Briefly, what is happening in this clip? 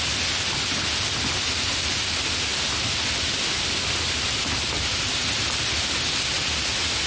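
Heavy rain falling steadily: a dense, even hiss with no let-up, with now and then a single drop tick standing out.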